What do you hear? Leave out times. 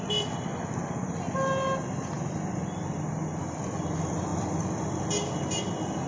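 Road traffic with a steady low rumble and several vehicle horns honking.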